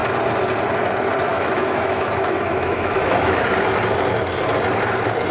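Benchtop drill press motor running steadily, a constant mechanical whir.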